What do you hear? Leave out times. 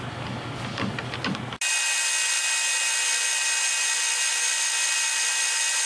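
Metal lathe cutting a small metal sleeve.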